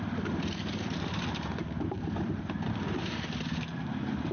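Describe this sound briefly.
A small engine running steadily, with scraping and knocks from concrete-filled buckets being handled and passed along.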